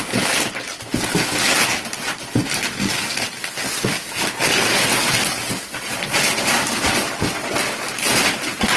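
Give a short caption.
Gift wrapping paper tearing and crinkling as it is pulled off a cardboard box, with a few louder thumps of the box being handled.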